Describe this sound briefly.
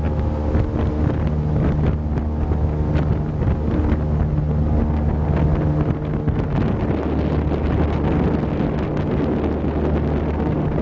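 An airboat's propeller and its Cadillac 500 cubic-inch big-block V8 engines running steadily under way, with wind rushing on the microphone.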